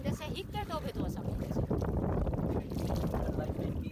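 Water in a shallow muddy pond splashing and sloshing as a hand works in it and a pot is dipped in. Wind rumbles on the microphone throughout, and a voice is heard briefly in the first second.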